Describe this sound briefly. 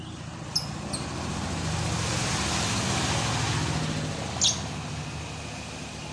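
A motor vehicle passing.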